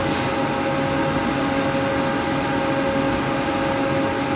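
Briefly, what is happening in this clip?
Small plastic extruder running steadily while it extrudes a thin strand of compound from its die, a constant hum with a few steady whining tones.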